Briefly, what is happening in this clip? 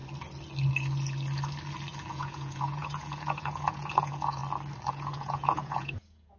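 Bay leaf and other aromatics dropped into an empty stainless steel pot with a few light taps.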